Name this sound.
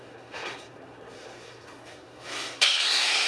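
angle grinder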